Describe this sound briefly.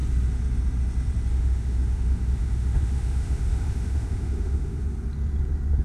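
Jeep Wrangler JL Rubicon crawling over trail rock, its engine and drivetrain making a low, steady rumble.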